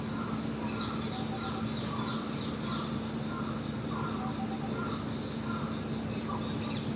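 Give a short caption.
Outdoor ambience: a steady high insect drone over a low steady hum.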